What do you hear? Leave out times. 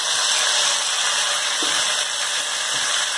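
Seasoned chicken pieces sizzling as they drop into a hot pot of melted lard and caramelised sugar.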